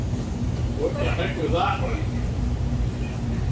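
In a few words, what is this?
voice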